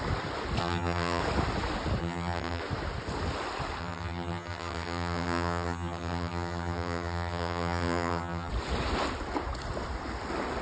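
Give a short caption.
Small sea waves lapping and washing up onto a sandy beach.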